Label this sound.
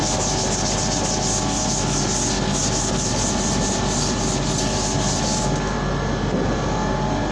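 chalkboard eraser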